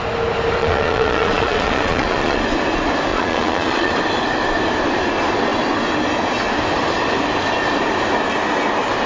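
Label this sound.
freight train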